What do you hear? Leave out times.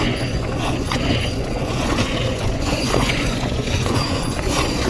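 Hand milking: quick, rhythmic squirts of milk from the cow's teats hitting a steel pot, a scratchy, zipper-like hiss.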